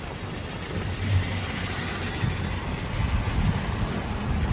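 Steady hiss of heavy rain and floodwater, with a low rumble underneath that swells now and then.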